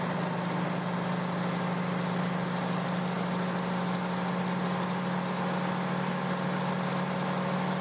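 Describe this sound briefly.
A KiHa 40 diesel railcar's engine running steadily, heard from inside the car through an open window.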